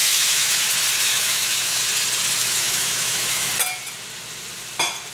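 Balsamic glaze of vinegar, honey and soy sauce sizzling loudly as it hits a hot skillet of browned chicken thighs, a steady hiss of liquid boiling off. About four seconds in it drops to a quieter sizzle, with a light knock there and another a second later.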